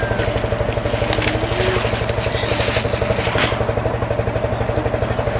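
A small engine chugging steadily with an even, fast pulse, its pitch unchanging, under occasional rustles and snaps of leafy plants being handled.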